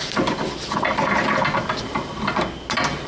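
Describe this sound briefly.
Small metal clicks, scrapes and clinks as a brake-line flaring tool's yoke is unscrewed and lifted off the steel flaring bar held in a vise.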